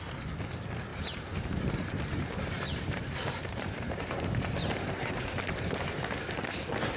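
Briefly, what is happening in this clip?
Running footsteps slapping on a paved path as runners pass, with birds chirping.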